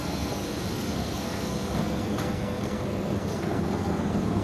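Factory machinery running steadily: a constant hum and rush with a faint high whine held through.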